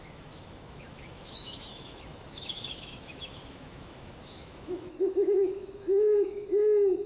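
An owl hooting: a run of about five low, arched hoots in the last two and a half seconds. Before them come a few faint high bird chirps, about one and a half to two and a half seconds in.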